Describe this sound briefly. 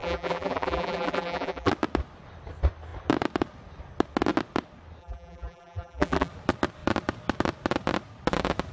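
Aerial fireworks shells bursting.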